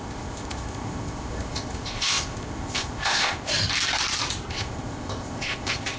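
Thin plastic bag crinkling as a cat sitting inside it shifts, in a few short rustling bursts: one about two seconds in, a longer spell around the middle, and small crackles near the end.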